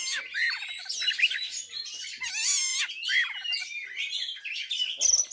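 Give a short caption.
Oriental magpie-robin (kacer) singing a fast, dense run of high slurred and sweeping notes, near-continuous with brief pauses. A few sharp clicks break in.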